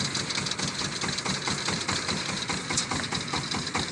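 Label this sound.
diesel engine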